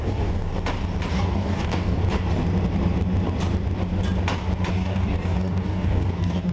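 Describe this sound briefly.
Thai diesel railcar express train running past along the platform, its diesel engines rumbling steadily while the wheels click over the rail joints.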